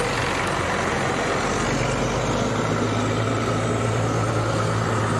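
Vehicle engine idling steadily: a low, even hum under a steady hiss.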